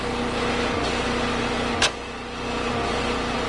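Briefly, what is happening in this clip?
Kohler 14 kW natural-gas standby generator starting.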